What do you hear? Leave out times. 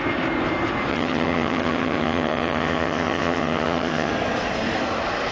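Airbus A320-214's CFM56 turbofan engines at approach power as the airliner passes low and flares for landing: a loud, steady rushing noise with a faint high whine sliding slowly down in pitch.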